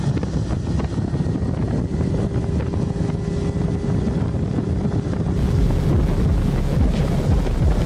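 Mercruiser 454 Magnum EFI big-block V8 powerboat running at speed, its steady engine drone mixed with the rush of spray off the hull and wind buffeting the microphone. The sound grows fuller and a little louder about five and a half seconds in.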